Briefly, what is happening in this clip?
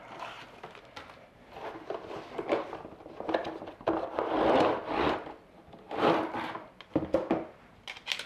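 A cardboard box being opened and unpacked, its parts slid out.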